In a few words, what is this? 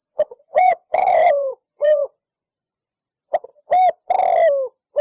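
spotted dove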